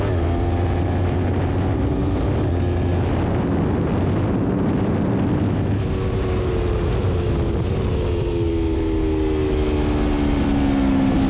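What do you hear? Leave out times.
Aprilia Tuono V4 Factory's V4 engine at race pace, heard from a camera mounted on the bike: the engine note climbs and drops again and again with throttle and gear changes.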